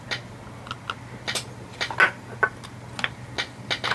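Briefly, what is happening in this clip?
Scattered light clicks and clinks of glass test tubes and a plastic funnel being handled in a plastic test-tube rack.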